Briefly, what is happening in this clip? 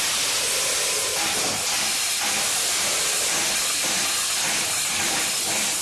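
Screw-packing line of a vertical form-fill-seal bagger and multihead weigher running, heard as a loud, steady hiss with faint clicking underneath.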